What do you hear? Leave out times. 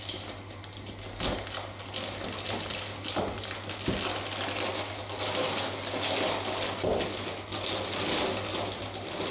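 A plastic bag crinkling and small model overhead-line masts clicking against each other as they are sorted through by hand.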